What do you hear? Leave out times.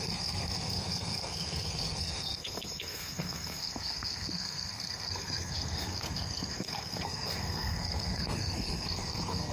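Insects chirping in a steady, fast-pulsing chorus.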